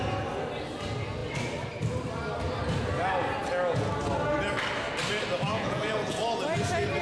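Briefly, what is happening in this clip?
A basketball bouncing on a hardwood gym floor, with thuds at uneven intervals, among overlapping voices that echo in the gymnasium.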